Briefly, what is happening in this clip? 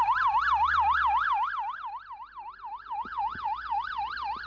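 Emergency sirens: a fast yelp warbling the whole time.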